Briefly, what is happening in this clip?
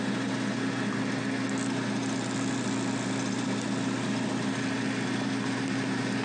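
Steady electrical hum with a hiss over it from a homebuilt microwave ion source running, its magnetron's high-voltage transformers energised.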